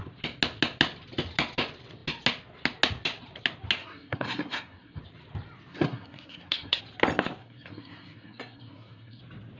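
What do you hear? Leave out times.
Hammer striking a screwdriver or punch held against a motorcycle's steering stem, knocking off the old knuckle (steering-head) bearing race: dozens of sharp metal-on-metal blows in quick runs with short pauses.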